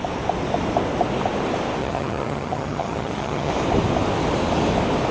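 Surf washing up the beach, with an Alvey sidecast reel clicking about four times a second as a whiting is wound in fast. A wave swells louder about three and a half seconds in.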